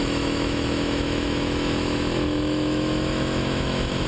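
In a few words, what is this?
motorcycle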